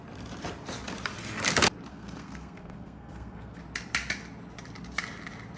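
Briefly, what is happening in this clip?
Toy cars handled and set down on a wooden tabletop.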